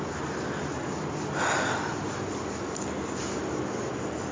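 Whiteboard duster wiping a whiteboard, soft rubbing over a steady room hum, with one brief louder rush of noise about one and a half seconds in.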